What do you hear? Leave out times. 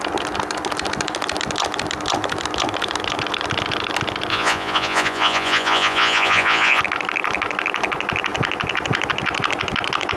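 Rapid fingertip tapping close to a microphone, a dense run of quick light clicks like typing, over a steady low hum.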